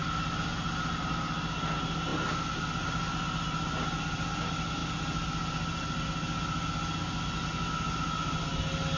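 Steady drone of a tuna longline fishing vessel's engine and machinery, with a constant low hum and a steady high whine over it.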